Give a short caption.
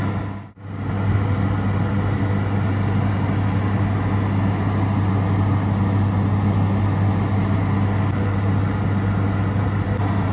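Electric oven's fan motor running with a steady hum.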